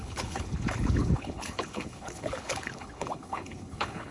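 Wet fishing net being hauled up over the side of a small boat: water dripping and splashing, with scattered small clicks and rustles as the mesh comes over the gunwale. A louder low rumble comes about a second in.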